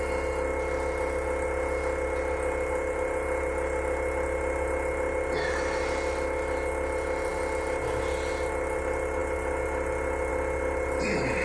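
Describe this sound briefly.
Steady electrical hum made of several constant tones with a faint regular pulse.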